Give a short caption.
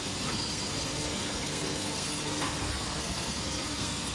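Aluminium billet heating furnace and hot-shear line running.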